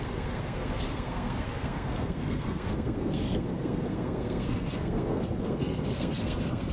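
Wind rumbling on the microphone, with indistinct shouting from rugby players around a ruck.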